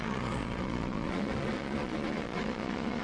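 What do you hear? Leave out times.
JCB backhoe loader's diesel engine running and changing pitch as it works under load.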